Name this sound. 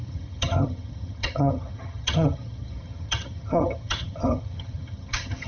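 rotary switch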